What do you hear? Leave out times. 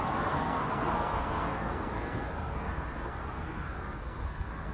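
A road vehicle passing at speed.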